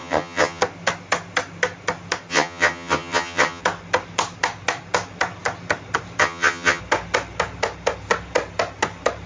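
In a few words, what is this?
clicks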